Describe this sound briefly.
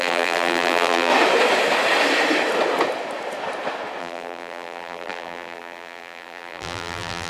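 Steam-hauled passenger train running on the rails: first heard from aboard the moving coaches, wheels clattering over the track.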